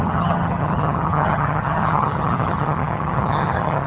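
Steady outdoor background noise with three faint, short bird chirps in the first second and a few faint light clicks.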